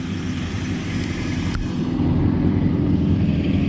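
Steady low engine drone, growing gradually louder from about halfway through, with a single faint click in the middle.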